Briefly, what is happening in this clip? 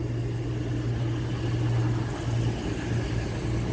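Avanti West Coast Class 221 Super Voyager diesel-electric train running alongside the platform, its underfloor diesel engines giving a steady low drone with rumble from the train's passage.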